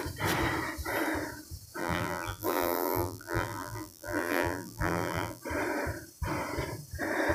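A person breathing hard in quick, regular in-and-out breaths, out of breath from climbing a steep hill on foot.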